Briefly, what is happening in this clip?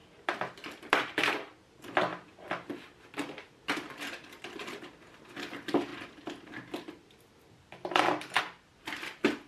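Pens and plastic highlighters clattering in a fabric pencil case as a hand rummages through it.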